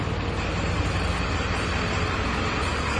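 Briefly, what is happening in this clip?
Ford F-350's 7.3 L Power Stroke V8 turbo-diesel running as the truck is driven onto a shop lift, with a few short knocks.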